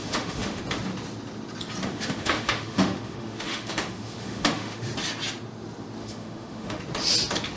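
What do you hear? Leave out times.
Plates, pans and serving utensils clinking and scraping as food is dished up onto plates, in scattered irregular knocks.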